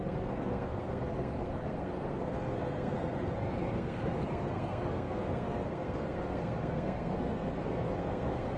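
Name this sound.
traffic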